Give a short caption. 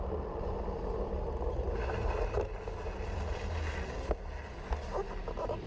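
Steady running noise of a vehicle on the move, a low rumble with a strong mid-pitched drone.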